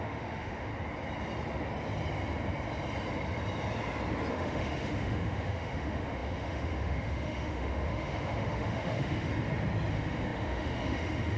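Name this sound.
freight train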